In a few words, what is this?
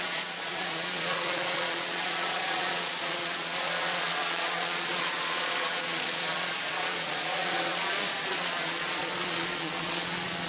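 quadcopter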